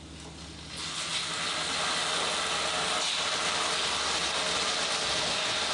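Thin slices of beef fillet sizzling as they are laid into a hot pan with a little rapeseed oil. The sizzle starts about half a second in and grows louder as more slices go into the pan.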